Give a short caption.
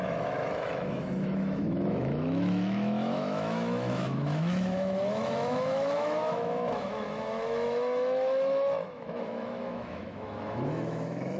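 High-performance car engines, among them an Audi R8 and a Mercedes CL63 AMG, accelerating hard one after another. The pitch climbs steeply again and again and drops back at each gear change.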